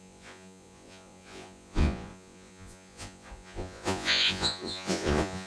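A person jumping down from a height and landing with one heavy thud about one and a half seconds in, then a quick run of footsteps and knocks over the last two seconds that cuts off suddenly.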